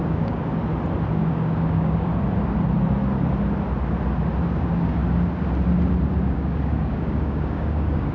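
Steady low engine hum over a wash of traffic noise, the hum fading over the last few seconds.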